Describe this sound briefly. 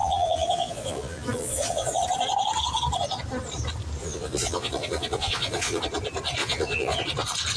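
Teeth being brushed with a toothbrush.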